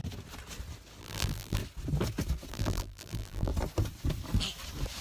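Loud scuffling and rustling with many dull thumps as a child is tackled, the phone's microphone knocked and rubbed about close up. It starts abruptly just after the opening.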